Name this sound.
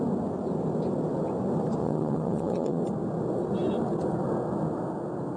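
jet aircraft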